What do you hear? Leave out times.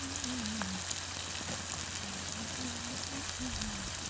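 Boiled eggs, drumstick pieces, onions and green chillies sizzling in oil in a cooking pot, stirred with a slotted metal spoon that clicks and scrapes against the pot.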